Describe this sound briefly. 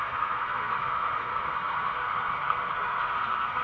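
Sound-equipped model Conrail diesel locomotive's onboard sound running a steady diesel engine sound as it hauls a covered hopper at slow switching speed.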